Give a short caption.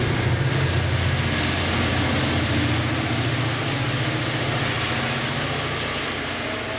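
NJ Transit train passing close by with its GP40PH-2B diesel locomotive: the cars roll past first.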